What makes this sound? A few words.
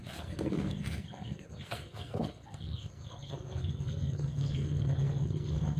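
rooster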